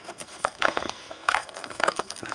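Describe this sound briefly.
Cardboard toy packaging being ripped open by hand: bouts of tearing and crinkling with sharp snaps.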